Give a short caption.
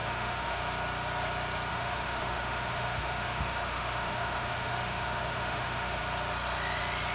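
A portable generator's engine runs steadily throughout.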